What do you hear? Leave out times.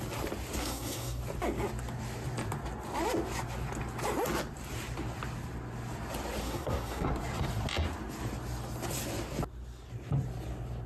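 Laptop slid into a padded fabric sleeve and desk items packed away: scattered sharp clicks and knocks against the wooden desk with fabric rubbing, over a steady low hum.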